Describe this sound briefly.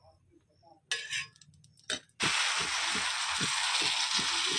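Thin rice-flour chilla batter hitting a hot oiled tawa.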